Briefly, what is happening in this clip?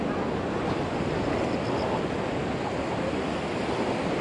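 Steady wind and the continuous wash of wind-driven waves on a lakeshore.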